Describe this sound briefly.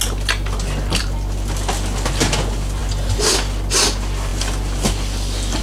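Close-miked eating sounds: scattered wet mouth clicks and chewing.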